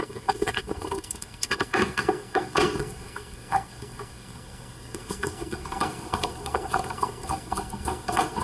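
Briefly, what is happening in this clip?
Scattered light clicks, taps and scrapes as the metal case and cover panel of an avionics control display unit are handled and the panel is worked free and lifted off.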